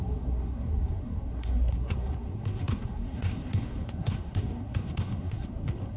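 Typing on a laptop keyboard: irregular key clicks starting about one and a half seconds in, over a low steady hum, with one sharper keystroke near the end.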